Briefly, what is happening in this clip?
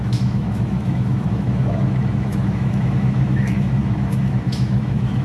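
Steady low machine hum, with a few scattered light clicks and clinks on top.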